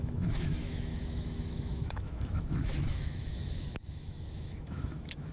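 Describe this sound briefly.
Baitcasting reel whirring as its spool pays out line on a cast.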